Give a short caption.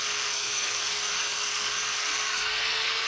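Electric angle grinder grinding a steel lawn mower blade to sharpen its edge: a steady motor whine over a harsh grinding hiss, the pitch sagging slightly now and then as the disc bears on the steel.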